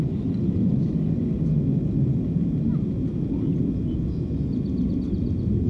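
Steady low outdoor rumble, with a bird's short, rapid, high trill about five seconds in and a few faint chirps before it.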